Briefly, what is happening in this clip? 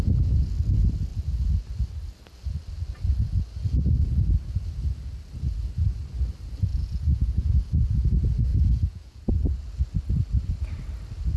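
Wind buffeting the microphone.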